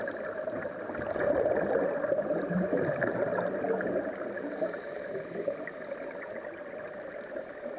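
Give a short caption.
Scuba regulator exhaust bubbles heard underwater.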